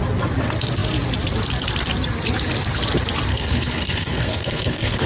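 Cold water running from a metal wall tap into a stone trough, splashing and dripping over cupped hands as someone drinks from it. Under it runs a low steady rumble.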